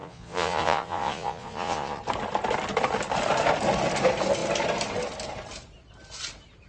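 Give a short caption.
Plastic toy dump truck knocking and scraping as it is loaded with soil and pushed over the ground, with chickens clucking.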